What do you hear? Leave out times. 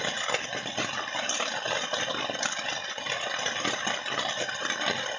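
Heavy rain falling: a loud, steady, dense patter full of sharp drop hits.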